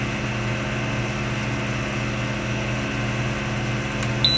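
Steady low hum with a faint hiss, and near the end one short high beep from an RKI GX-6000 gas monitor as a key on its keypad is pressed.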